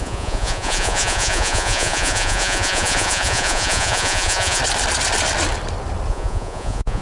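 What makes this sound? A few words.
nuts in pan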